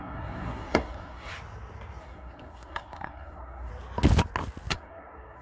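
Handling noise from an air rifle being lifted off its stand: scattered clicks, then two loud clusters of knocks about three and a half seconds in and again near the end.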